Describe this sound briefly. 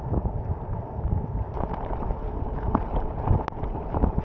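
Wind buffeting the microphone over the rumble of a bicycle rolling on a gravel track, with scattered small clicks and rattles.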